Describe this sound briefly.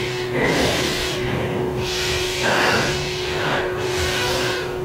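A woman breathing hard and out of breath during exercise.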